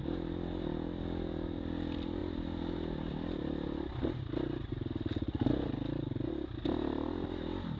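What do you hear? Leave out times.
KTM off-road motorcycle engine running under constantly changing throttle while riding a rough trail, with scattered knocks and clatter.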